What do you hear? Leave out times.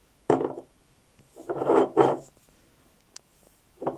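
A Chanel Coco Mademoiselle glass perfume bottle and its cap being handled: short knocks and rubbing clatters in a few clusters, as the bottle is set down and the cap is pulled off.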